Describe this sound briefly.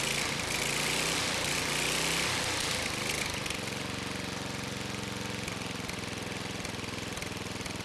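Murray riding lawn mower's engine running at a steady idle.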